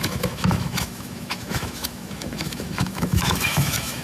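Hands fitting the back into a small photo frame: faint handling noise with a few light taps, one under a second in and two more a little past three seconds.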